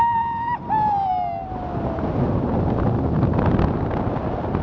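Wind rushing over a skydiver's helmet-camera microphone during the descent, with a high whooping call at the start that rises, holds briefly, then glides down in a long falling tone.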